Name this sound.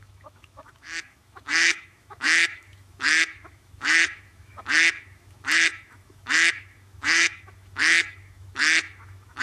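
duck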